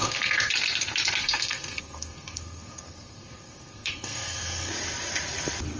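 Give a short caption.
Dried red chillies frying in hot oil in a kadai.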